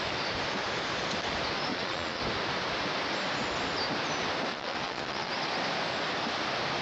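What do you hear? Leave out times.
Steady rush of a stream or small river's running water, with small birds chirping faintly here and there above it.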